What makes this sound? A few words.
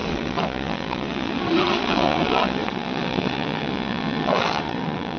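shovel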